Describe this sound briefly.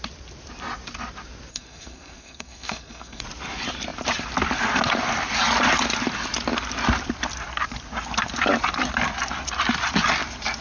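Wet sloshing and irregular splashes as hands grab and move live fish in a basin of shallow water, with sharp clicks and rustles between.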